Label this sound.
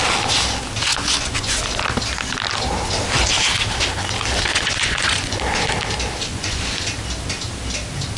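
book pages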